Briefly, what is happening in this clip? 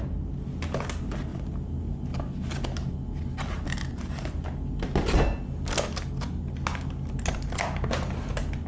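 Scattered clicks and knocks of kitchen work.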